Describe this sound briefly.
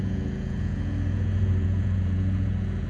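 A loud, steady low drone from the cruise ship, a deep hum with a few evenly stacked tones and no change in pitch.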